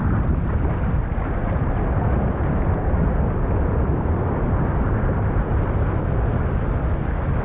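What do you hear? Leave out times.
Wind buffeting the microphone over a steady rush of ocean water and surf.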